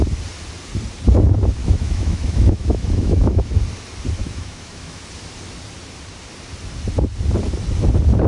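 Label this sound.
wind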